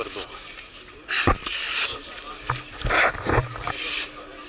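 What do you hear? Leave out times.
Indistinct voices of people talking around a boxing ring.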